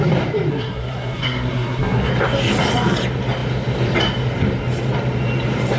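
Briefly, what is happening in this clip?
Restaurant ambience: a steady low hum under scattered light clinks and knocks of tableware, with faint voices.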